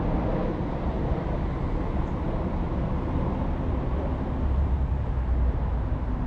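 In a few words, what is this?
traffic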